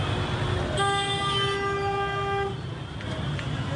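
A vehicle horn blown once in a single held note lasting under two seconds, starting about a second in, over the steady noise of a packed street crowd and motorcycle engines.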